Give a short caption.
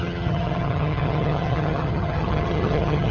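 Diesel engine of a Wacker Neuson SW16 skid steer running under load as the machine drives across the yard, its engine note swelling and easing a few times as it moves and turns.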